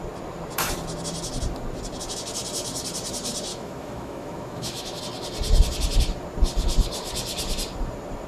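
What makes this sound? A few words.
marker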